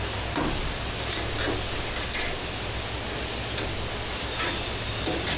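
Spline roller pressing spline and screen mesh into the channel of a window screen frame. As the wheel is worked along the track it makes a handful of irregular clicks and ticks.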